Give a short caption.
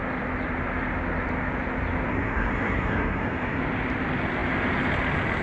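Road traffic noise.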